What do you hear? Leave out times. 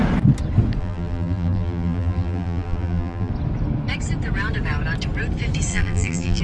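Steady low rumble of road and engine noise inside a moving car's cabin.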